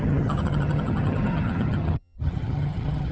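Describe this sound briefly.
A motor vehicle's engine hum on the street.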